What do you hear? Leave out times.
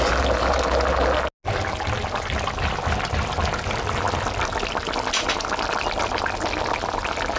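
Papaya and tangra fish curry simmering in a pan, its thin gravy bubbling steadily, with a few faint clicks.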